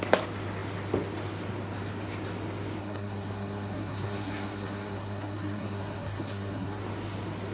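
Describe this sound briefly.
Kitchen knife slicing a green pepper into rings on a cutting board.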